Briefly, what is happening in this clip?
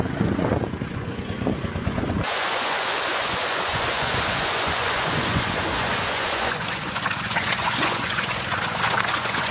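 Water splashing and churning from a dense crowd of fish thrashing at the surface.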